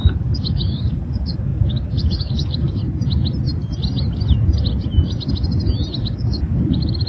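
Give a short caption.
European goldfinches singing: faint, continuous fast twittering with short trills, over a low rumble.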